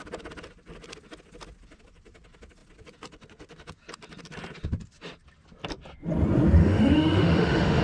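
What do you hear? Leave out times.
A metalworking lathe running steadily.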